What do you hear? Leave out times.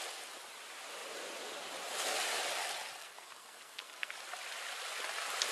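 Small waves breaking on a pebble beach.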